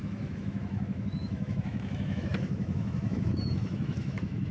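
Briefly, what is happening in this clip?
Motorcycle engines running steadily at low speed, with road and wind noise.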